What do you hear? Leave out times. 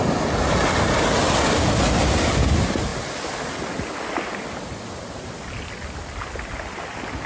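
Ocean surf breaking and washing up the beach, with wind buffeting the microphone.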